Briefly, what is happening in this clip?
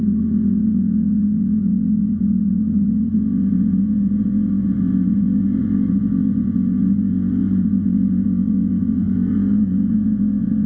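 Dirt bike engine running continuously under way on a trail, its pitch rising and falling as the throttle is worked.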